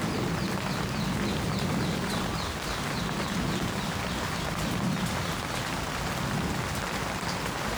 London Borough of Lewisham, Greater London, UK - Ice Cream in the Rain
Ice cream vans seem very hard working in this part of town. Heard while recording foxes and parakeets at Hither Green Cemetery